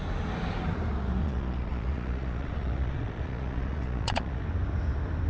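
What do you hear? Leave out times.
City street traffic noise.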